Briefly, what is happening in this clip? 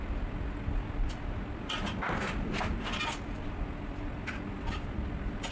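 Metal kitchen utensils and hands clinking and scraping on steel baking trays and a large steel pot.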